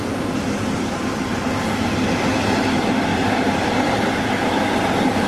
Fortezza/Franzenfeste, waiting train
Night train Munich-Rome waiting to get back to ride down the southside of the Alps.
Franzensfeste Province of Bolzano-Bozen, Italy, 2 April 2011